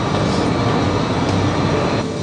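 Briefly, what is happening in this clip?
Steady factory background noise.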